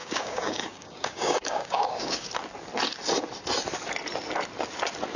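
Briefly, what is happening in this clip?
Close-miked biting and chewing of a chili-oil-dipped sausage casing stuffed with glass noodles, with many quick wet mouth smacks and clicks.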